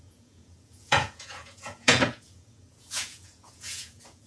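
A large serving plate set down on a kitchen counter: two knocks about a second apart, with dishes clinking, then a few softer rustling noises.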